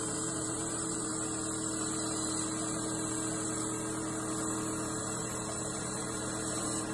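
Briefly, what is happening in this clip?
Mini CNC wood lathe running steadily while its spindle and cutters turn a wooden chess piece, a machine whine over the hiss of wood being cut.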